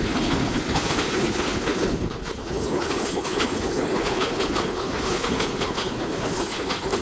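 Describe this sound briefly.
Bombardier R62A subway train running into a station.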